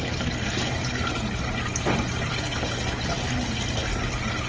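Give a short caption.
Water running steadily in a turtle tank over a low, steady hum, with a few faint clicks.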